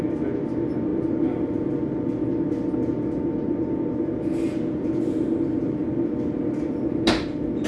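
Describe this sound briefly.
Cabin noise inside an MBTA trackless trolley bus under way: a steady electric hum over road noise.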